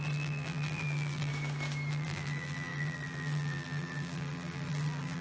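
Castillo fireworks burning: a spinning, sparking firework wheel gives one long whistle that slowly falls in pitch and fades out about four seconds in, with scattered crackles and pops. A steady low hum runs underneath.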